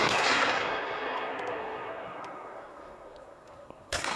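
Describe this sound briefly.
Shotgun fire from several hunters at ducks flying over: bursts of sharp shots, several in quick succession, coming again and again.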